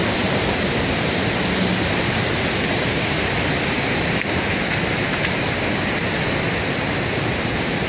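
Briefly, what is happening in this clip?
Steady rush of mountain water pouring down, a waterfall near the trail.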